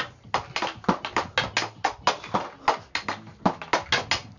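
Hockey stick blade and puck clacking on a dryland tile during a fast stickhandling and passing drill: sharp taps about four a second.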